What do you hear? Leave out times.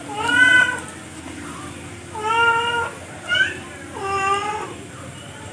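Young cats meowing repeatedly, about seven meows: some short and high, others longer and drawn out.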